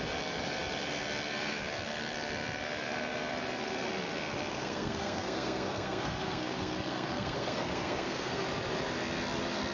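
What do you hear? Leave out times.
A steady stream of small 50 cc two-stroke mopeds riding past one after another, their many engines buzzing and overlapping continuously with shifting pitches as each passes.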